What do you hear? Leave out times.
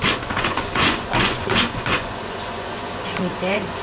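Knife sawing through the hard crust of a sourdough loaf, a run of crackling, scraping strokes as the blade works back and forth.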